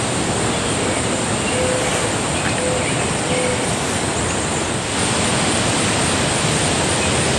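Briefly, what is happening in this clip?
Outdoor ambience: a steady even hiss with a continuous high-pitched insect drone.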